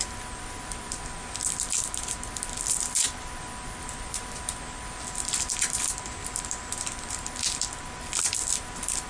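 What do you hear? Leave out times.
Plastic lollipop wrapper being picked at, crinkled and torn off by hand in irregular crackling bursts. The wrapper is stuck fast to the melting candy.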